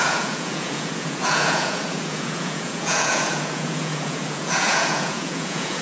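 A woman's breathing, faint, four short breaths about a second and a half apart, as she lies on the mat catching her breath during a core workout.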